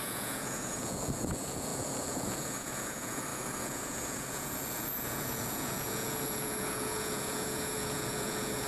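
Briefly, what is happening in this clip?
BD-5J's small turbojet running at taxi power, heard from on board.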